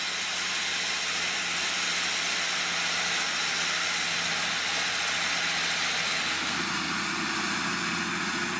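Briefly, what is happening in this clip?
Belarus MTZ-1221.2 tractor's six-cylinder turbo diesel running steadily under load while pulling a three-bottom reversible plough through the soil.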